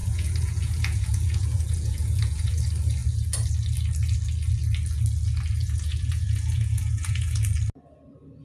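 Food cooking on a gas stove: a steady watery hiss with scattered small pops over a steady low hum. It cuts off suddenly near the end.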